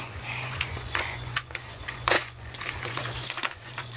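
A baby handling plastic and fabric toys: irregular clicks, clacks and crinkling rustles, the sharpest clack a little past the middle. A steady low hum runs underneath.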